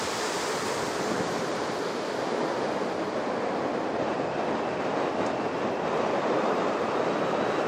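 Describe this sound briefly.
Wind rushing over the microphone of a camera on a mountain bike descending a paved road at speed: a steady rushing noise that grows slowly louder.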